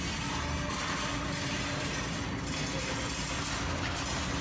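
Steady background din of an arcade, an even noise with a constant low hum and no distinct clicks or knocks.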